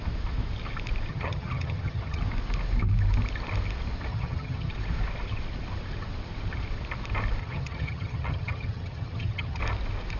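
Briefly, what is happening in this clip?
Water sloshing and fizzing along the hull and outrigger of a Hobie Adventure Island sailing kayak moving slowly over calm water, over a steady low rumble. A few short low thumps stand out, like small waves slapping the hull.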